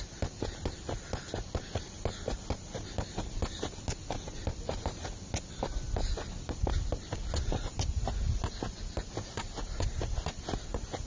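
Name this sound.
football kicks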